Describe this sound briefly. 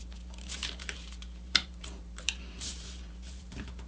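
A sheet of paper being folded and creased by hand.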